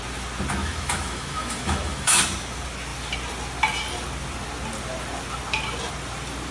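A black spoon stirring a thick beef, potato and carrot stew in a pressure-cooker pot, with soft wet scrapes and light knocks against the pot and one sharp knock about two seconds in.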